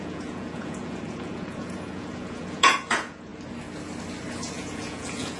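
Two sharp clinks of kitchenware on a stainless steel cooking pot, a quarter-second apart, about two and a half seconds in, over a steady low hum.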